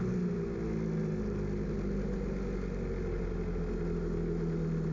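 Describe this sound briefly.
Engine of an F Modified open-wheel race car running at low revs, close up on board, as the car slows to a crawl. The note is steady, with a few small dips and rises in pitch.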